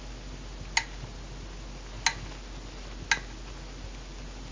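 Four light, sharp clicks at uneven intervals of roughly a second, over quiet room hiss.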